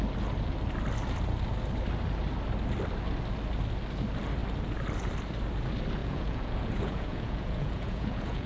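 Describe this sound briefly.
Deep, steady rumbling ambience of a boiling, bubbling sea.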